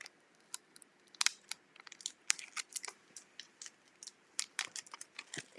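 Clear vinyl transfer tape being peeled off an adhesive vinyl decal on a glitter Christmas ornament, giving irregular sharp crackles and clicks.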